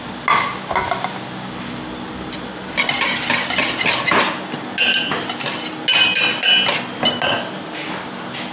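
A single sharp clink about half a second in, then a wire balloon whisk stirring foamy whipped egg whites in a stainless steel bowl. The whisk scrapes for a couple of seconds, then strikes the bowl in several ringing metallic clinks.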